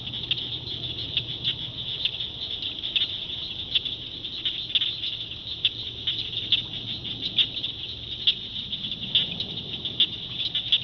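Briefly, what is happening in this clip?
Swamp evening chorus of frogs and insects.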